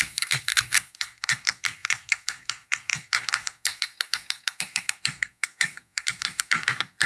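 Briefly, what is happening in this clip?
Typing on a Chosfox Fox65 mechanical keyboard built with Catmint 50g switches on an FR4 plate, no foam, and GMK keycaps: rapid keystroke clacks in flurries with brief pauses.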